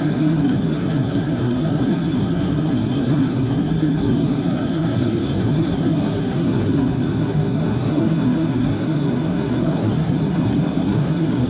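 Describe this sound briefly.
Yakovlev Yak-42D's rear-mounted Lotarev D-36 turbofans heard from inside the cabin in flight: a steady drone with whining tones.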